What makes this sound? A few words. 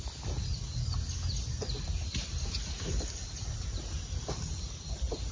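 plastic bag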